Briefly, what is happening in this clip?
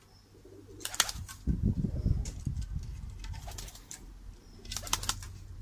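Pigeons cooing and flapping their wings at close range.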